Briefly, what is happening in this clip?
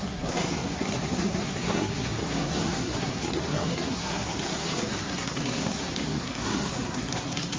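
A column of motorcycles, mostly large touring and cruiser bikes, riding past slowly at low revs, their engines running together in a steady low drone.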